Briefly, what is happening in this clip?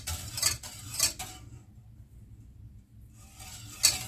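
Wire whisk stirring milk in a stainless steel saucepan.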